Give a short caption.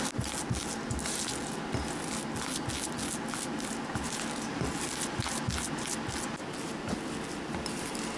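Silicone spatula stirring thick cocoa-and-water paste in a glass bowl: wet squishing with quick scrapes and taps against the glass.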